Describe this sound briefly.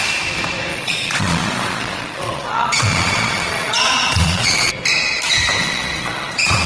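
Badminton rally.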